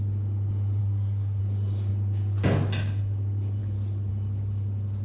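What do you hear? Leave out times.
Steady low hum with a few sharp knocks and clatters over it.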